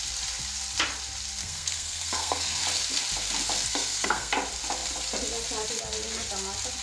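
Sliced onions and garlic sizzling in hot oil in a nonstick frying pan, with a steady hiss. A wooden spatula stirs them, scraping and knocking against the pan at irregular moments.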